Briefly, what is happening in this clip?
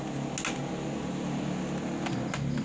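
Plastic clips of a laptop's bottom cover panel clicking and snapping as it is pressed back into place, in scattered sharp clicks.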